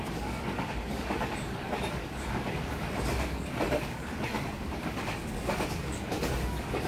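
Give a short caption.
Passenger train running along the track, heard from a carriage window: a steady rumble of wheels on rail with the clickety-clack of wheels passing over rail joints, several sharper knocks scattered through.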